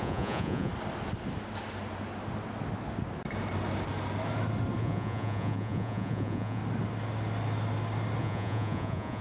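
Diesel engine of a long-reach demolition excavator running with a steady low drone that gets stronger about three seconds in, over a background rumble of city traffic.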